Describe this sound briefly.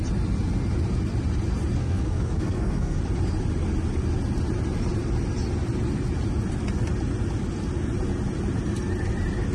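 Cabin rumble of a Boeing 787 rolling down the runway after touchdown: a loud, steady low rumble that slowly fades as the airliner slows.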